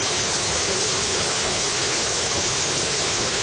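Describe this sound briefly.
La Fortuna Waterfall plunging into its pool: a loud, steady, unbroken rush of falling water.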